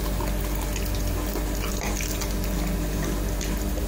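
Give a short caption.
Labrador puppy chewing a dental chew stick: irregular crunches and clicks of its teeth gnawing on the stick.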